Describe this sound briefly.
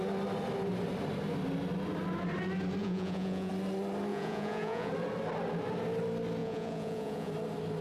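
Several single-seater racing car engines running at low revs as the cars pull slowly away one after another, with short rises in pitch as the throttles are blipped.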